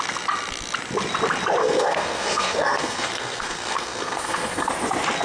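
A flock of wild turkeys calling: many short, scattered clucks, with louder calls about one and a half and two and a half seconds in.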